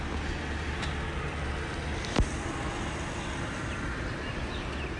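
Gas pump dispensing fuel into a car: a steady low hum over even background noise, with one sharp click about halfway through.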